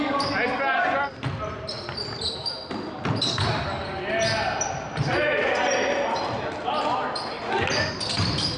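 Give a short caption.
Basketball game on a hardwood gym floor: the ball bouncing in repeated sharp knocks, with players' indistinct voices calling out, echoing in the hall.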